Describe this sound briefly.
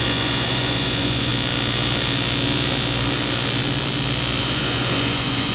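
AC TIG welding arc on an aluminium bicycle frame, laying a bead with filler rod.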